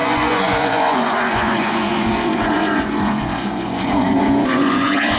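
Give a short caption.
Ford Mustang Super Late Model race car's V8 engine running hard on track.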